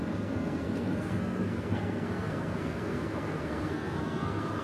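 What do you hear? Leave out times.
Diesel engines of a Komatsu PC200 excavator and a compact track loader running steadily as they work the dirt.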